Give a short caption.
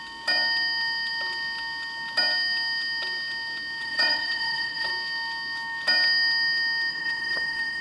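Juba Schatz mantel clock ticking and striking its gong.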